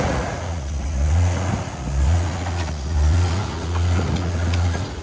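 Jeep engine revving up and down repeatedly as the throttle is worked, its pitch rising and falling about once a second.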